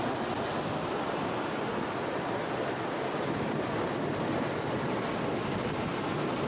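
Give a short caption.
Steady rushing of river water spilling over a low weir and shallow rapids.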